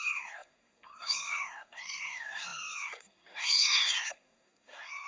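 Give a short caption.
A kitten meowing over and over.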